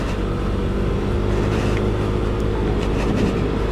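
Yamaha Aerox scooter's single-cylinder engine running at a steady cruising speed, its hum holding one even pitch, over a steady rush of noise.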